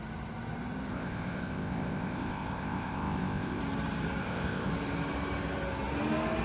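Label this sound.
backhoe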